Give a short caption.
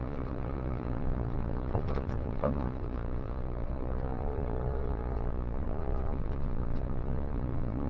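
1987 Dodge Raider's engine running under load, heard from inside the cab while the truck plows snow, with a few sharp clunks and knocks.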